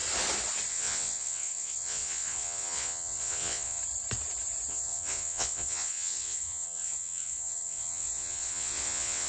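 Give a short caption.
A steady, high-pitched chorus of summer insects.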